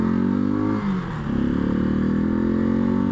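Janus Phoenix 250 motorcycle's single-cylinder engine accelerating, heard from the rider's seat: its pitch rises, drops at a gear change about a second in, then climbs steadily again in the next gear.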